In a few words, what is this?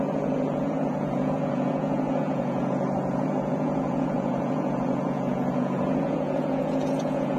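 backhoe loader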